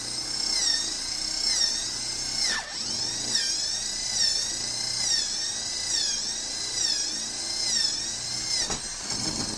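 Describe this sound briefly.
Corded electric drill running continuously, drilling overhead into wood shingle siding.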